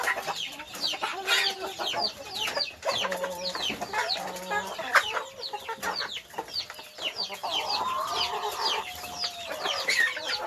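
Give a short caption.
A flock of domestic hens clucking continuously, their calls overlapping, with many short sharp clicks mixed in.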